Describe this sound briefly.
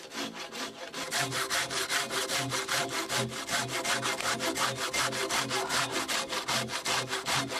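Hand pruning saw cutting through a felled conifer log, fast steady back-and-forth strokes rasping through the wood.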